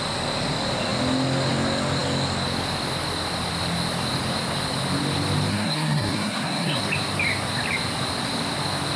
水上巷, 桃米里, Nantou County - Standing on the bridge
Early morning, Bird sounds, Insect sounds, Stream gathering place, Chicken sounds
Zoom H2n MS+XY
Puli Township, 水上巷, 8 June